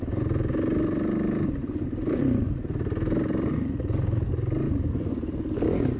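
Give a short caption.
Dirt bike engine revving up and down while being ridden along a rough trail, with clatter from the bike over the bumpy ground.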